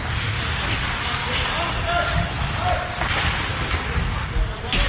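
Voices calling out over the steady, echoing noise of an indoor ice hockey rink during play, with a sharp knock near the end.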